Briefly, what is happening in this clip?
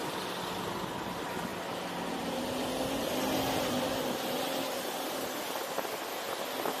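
Road and wind noise of a moving car, heard from a camera mounted on its roof.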